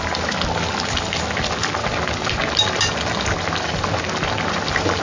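Watery chili-spice sauce boiling in a pan around pieces of fried tilapia, bubbling steadily with small pops, as it cooks down to reduce. A few sharp clicks come about two and three seconds in.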